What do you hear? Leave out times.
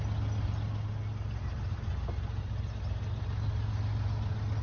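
Narrowboat's diesel engine running steadily under way, a deep even drone.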